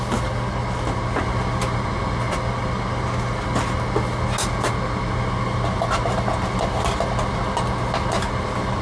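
Scattered light clicks and taps of plastic toy parts and cardboard being handled inside a shipping box, more of them in the second half, over a steady low hum.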